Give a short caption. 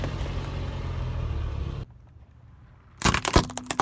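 A car tyre rolling slowly over and crushing objects on asphalt, in separate cut shots. First, clear plastic plates crackle and shatter in a dense burst.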